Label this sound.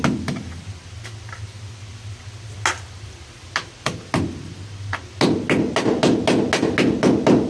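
knife chopping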